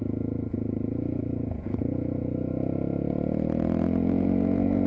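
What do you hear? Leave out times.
Geon Dakar GNS300 300 cc enduro motorcycle being ridden. Its engine note climbs steadily under throttle and drops sharply, over and over, as the rider shifts gear or rolls off.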